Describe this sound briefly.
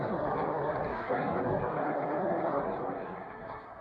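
A film-soundtrack barrage of explosions.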